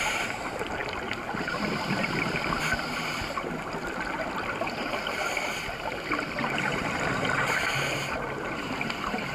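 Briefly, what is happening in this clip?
Underwater sound of a scuba diver breathing through a regulator, with recurring hissing breaths and rushing, gurgling bursts of exhaled bubbles.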